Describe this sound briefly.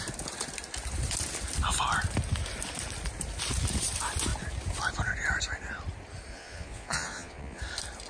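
People pushing on foot through dense, dry brush: twigs and branches snapping and clicking against gear.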